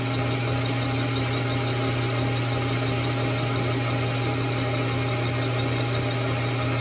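Metal lathe running steadily, its spindle driving an end mill that takes a light milling cut in a metal block clamped in a lathe milling attachment's vise. A constant machine hum with no breaks or changes.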